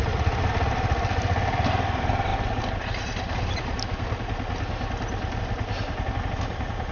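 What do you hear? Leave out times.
Motorcycle engine running steadily on a trail ride.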